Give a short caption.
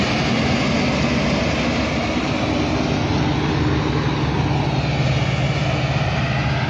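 Combine harvester running while cutting wheat: a steady engine hum with threshing noise, fading as the machine moves away.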